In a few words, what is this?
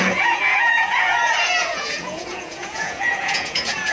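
file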